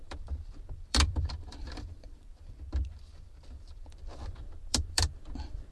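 Plastic pry tool and dashboard air-vent housing ticking, scraping and clicking as the vent's retaining clip is worked loose by hand, with a few sharp plastic clicks, the loudest about a second in and two close together near the end.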